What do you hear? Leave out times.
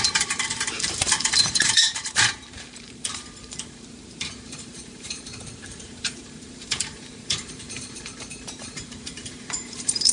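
A black-capped lory clambering about its wire cage.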